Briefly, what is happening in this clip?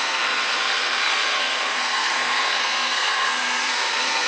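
A Makita heat gun running steadily, a fan hiss with a constant hum, aimed at the veneered edge of the top to loosen the old veneer.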